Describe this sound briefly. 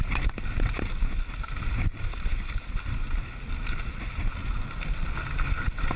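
Mountain bike riding fast down a rough dirt trail: a continuous rush of wind on the microphone and tyre noise, broken by frequent knocks and rattles as the bike hits bumps and stones.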